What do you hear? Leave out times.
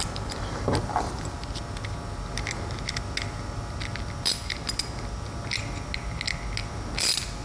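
A small 7 mm wrench ratcheting as it tightens the two nuts holding a toggle switch's back plate.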